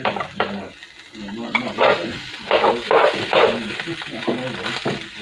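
A utensil scraping and tapping at the hot plates of an electric omelette maker, prising out an omelette that has stuck and not come out in one piece. It comes as a run of short scrapes, several in quick succession in the middle of the stretch.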